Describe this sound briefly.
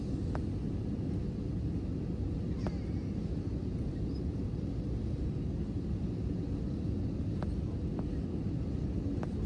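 Steady low rumble of an Airbus A319's engines and airflow, heard inside the passenger cabin, with a faint steady tone and a few light ticks.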